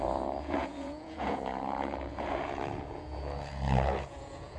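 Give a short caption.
Thunder Tiger Raptor E700 electric RC helicopter flying, with its main and tail rotors and motor running. The pitch keeps rising and falling as it manoeuvres.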